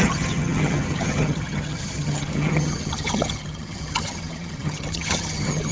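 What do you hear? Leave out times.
A hooked trout splashing and thrashing at the water's surface as it is brought to a landing net, in several short splashes, with wind rumbling on the microphone.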